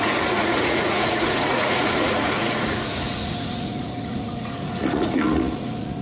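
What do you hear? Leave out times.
American Standard Cadet toilet on a flushometer valve, with its supply pressure boosted, flushing.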